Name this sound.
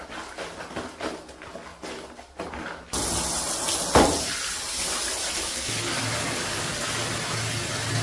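running water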